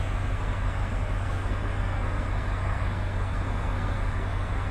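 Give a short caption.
Volvo FH 500's 13-litre six-cylinder diesel idling steadily, heard from inside the cab as an even low hum.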